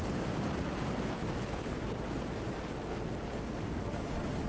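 Loud, steady rushing of floodwater and heavy rain, an even noise with no breaks.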